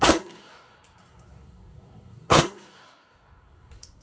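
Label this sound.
pistol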